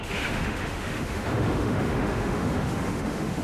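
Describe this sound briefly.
Dark ambient track built on steady rain with rolling thunder.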